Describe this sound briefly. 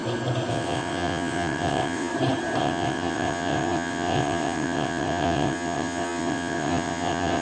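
Countertop blender running steadily at speed, its motor hum and whine constant as it blends fruit into juice.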